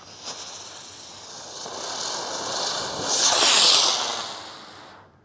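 A Brothers Pyrotechnics plastic ladybug firework burning as it spins up into the air. Its hiss builds to its loudest a little before three and a half seconds in, then fades out near the end.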